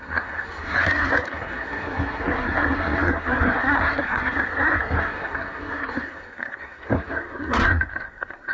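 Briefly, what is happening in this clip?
Seawater sloshing and splashing against a surfboard and its board-mounted camera as a surfer paddles through whitewater.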